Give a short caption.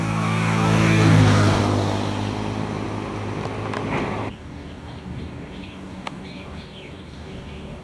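Motor vehicles passing by.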